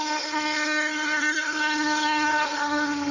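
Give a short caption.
Indian Railways electric locomotive sounding its horn while passing at speed: a short horn note cuts off.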